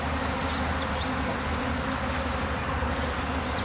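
Honey bees buzzing around an open hive, a steady, even hum.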